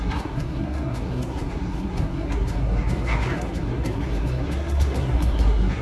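Grooming scissors snipping through a dog's fur in quick, irregular cuts, heard as a run of light clicks.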